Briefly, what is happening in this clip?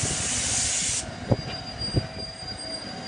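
Fukui Railway 880-series articulated tram pulling away from a stop.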